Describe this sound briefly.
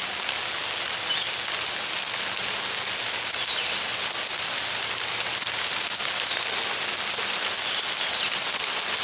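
Woodland ambience.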